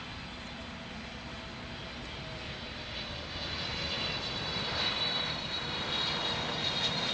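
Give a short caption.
Boeing 777-300ER's twin GE90-115B turbofans on final approach, passing close by.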